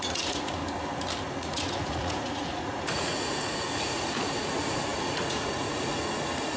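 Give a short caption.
Steel wok of broth boiling hard over a strong burner flame, a steady hiss.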